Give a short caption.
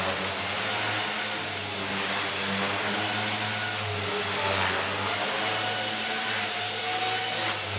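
Align T-REX 450 electric RC helicopter with a Scorpion brushless motor flying 3D manoeuvres: a steady motor-and-gear whine over the rotor blade noise. Its pitch rises and falls as the blades load and unload.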